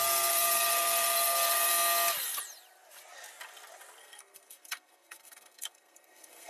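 SawStop 1.75 hp cabinet table saw running steadily with a high whine, cutting off sharply about two seconds in. Faint light knocks of plywood being handled follow.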